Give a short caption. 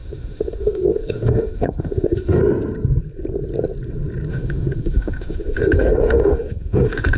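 Muffled underwater sound picked up by a diver's head-mounted GoPro: water rushing and gurgling past the camera with scattered clicks and knocks.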